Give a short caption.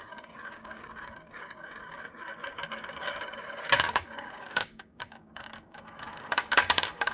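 Marbles rolling through a clear plastic toy marble run.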